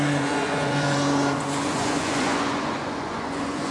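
A motor vehicle's engine humming steadily and fading out about halfway through, over the wash of small waves on a pebble beach.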